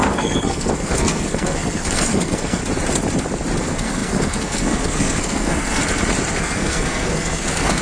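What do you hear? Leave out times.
Off-road vehicle's engine running as it drives over a rough gravel road, with knocks and rattles from the road, heard through an open side window.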